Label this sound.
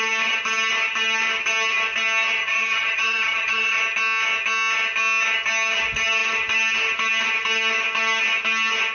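fire alarm horn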